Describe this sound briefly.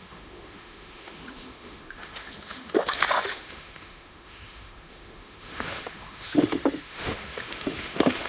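A hooked crucian carp splashing at the water's surface in several separate bursts as it is played on a pole rod and drawn to the landing net.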